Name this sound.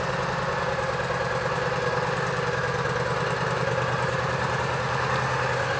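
motorcycle engine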